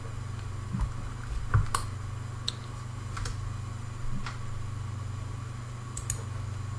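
A handful of sharp, separate clicks at uneven intervals from controls being worked while steering the telescope's tracking by joystick, over a steady low hum.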